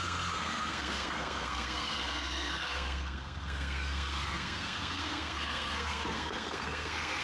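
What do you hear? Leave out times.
Brushless electric radio-controlled cars running on a track, their motors whining, the pitch rising and falling with the throttle.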